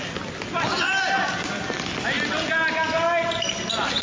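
Players' voices shouting across a seven-a-side football pitch, including one long held call in the second half, with a few sharp thuds of the football being kicked and bouncing on the hard ground.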